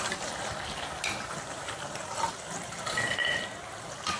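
Rice-flour balls sizzling as they deep-fry in hot coconut oil, with a metal slotted spoon stirring and scraping in the pot. A couple of sharp clicks stand out, about a second in and near the end.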